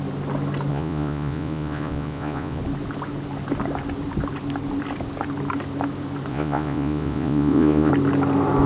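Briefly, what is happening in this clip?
Motorboat engine running.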